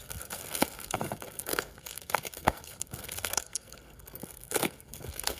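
Bubble wrap crinkling and tearing as it is pulled off a heavy steel tow hook, with many irregular sharp crackles.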